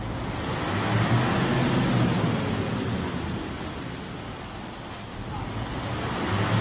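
A motor running, swelling in loudness about one and a half seconds in and again near the end, with workers' voices.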